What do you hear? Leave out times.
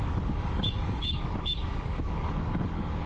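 Yamaha MT-15's single-cylinder engine running steadily under wind and road noise while riding.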